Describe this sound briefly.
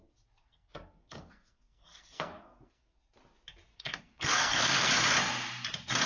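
Light metallic clicks and knocks as a wheel hub bearing is fitted onto the stub axle.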